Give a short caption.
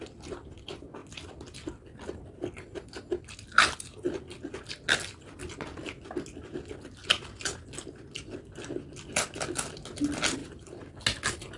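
A person eating close to the microphone: irregular chewing with sharp, crisp crunches, a few of them louder bites.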